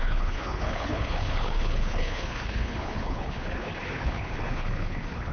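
Street ambience in a busy market lane: a steady low motor-vehicle rumble under a haze of faint passers-by's voices.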